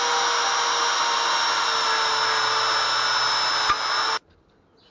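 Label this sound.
spiral saw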